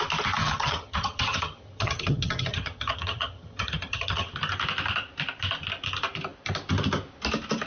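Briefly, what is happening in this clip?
Typing on mechanical keyboards, Kailh Red switches against Cherry MX Brown switches: fast, continuous key clatter in two long runs.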